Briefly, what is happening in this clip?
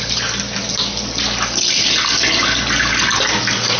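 Cold water running from a kitchen tap into a plastic bowl of chicken wing drumettes and splashing into the sink as the chicken is rinsed and the bowl tipped to drain.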